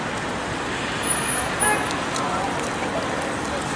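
City street ambience: steady road-traffic noise with the voices of people in the crowd, and a short high-pitched sound about two seconds in.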